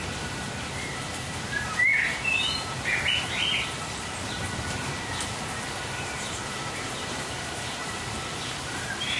After a strong thunderstorm, I took this light rain in the garden. You can hear very quietly a siren in the background and a train horn
light, field-recording, ambience, birds, ambient, wind, rain, ambiance, garden, nature